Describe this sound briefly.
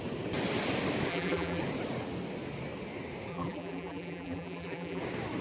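Steady rush of surf and wind buffeting the microphone.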